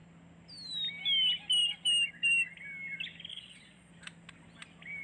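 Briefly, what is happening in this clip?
Several birds singing and calling without a break: a busy mix of short whistled phrases and fast rattling trills, with a faint steady low hum underneath.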